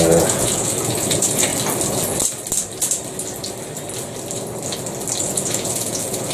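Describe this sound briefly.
Haggis frying in pans, a steady crackling sizzle with small spits.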